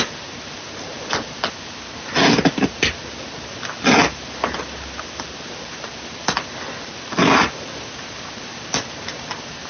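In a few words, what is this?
seam ripper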